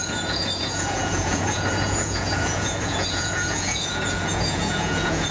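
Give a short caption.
Demolition machinery at work: a steady diesel engine drone under high metallic squealing and grinding.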